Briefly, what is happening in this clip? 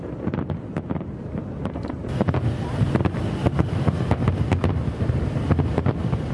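Wind buffeting the microphone.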